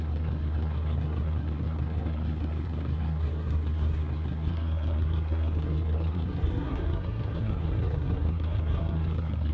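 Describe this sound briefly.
Forklift engine running steadily while logs are moved, its pitch shifting a few times.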